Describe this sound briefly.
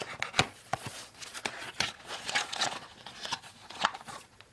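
Handling of a cardboard kit box and clear plastic packaging: crinkling of a plastic bag and a hard plastic case, with scattered sharp clicks and taps and a few short bursts of rustling.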